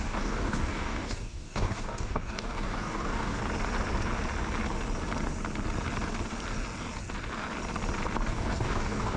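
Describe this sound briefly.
Bird Aeris 145 mountain bike riding fast down a rocky bike-park trail: a steady rushing noise of tyres rolling over stones, with a few sharp knocks from the bike over rough ground.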